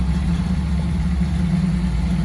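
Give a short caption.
1970 Chevrolet C10 pickup's 350 cubic-inch V8 idling steadily.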